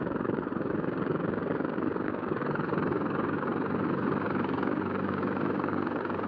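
CH-53E Super Stallion heavy-lift helicopter hovering low. Its rotor and three turboshaft engines make a loud, steady noise that holds level throughout.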